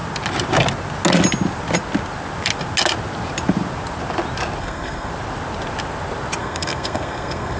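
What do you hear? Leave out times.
Hands fitting battery leads and their plastic plug connectors into a generator's battery compartment make small clicks, taps and light metallic rattles.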